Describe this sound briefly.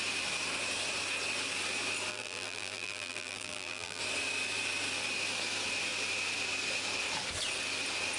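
Vacuum cleaner running steadily with a high whine, with occasional sharp knocks as a Dogue de Bordeaux bites and pushes at its metal tube.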